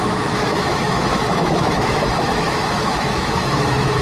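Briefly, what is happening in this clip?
A passenger train of red LHB coaches passing close by on the adjacent track: a steady, loud rumble of wheels on rail with a low hum underneath.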